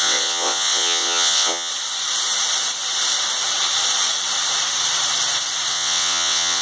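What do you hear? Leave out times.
Boiled soya chunks sizzling as they fry in hot mustard oil in a metal kadai, with a spatula scraping and knocking against the pan as they are stirred and lifted out.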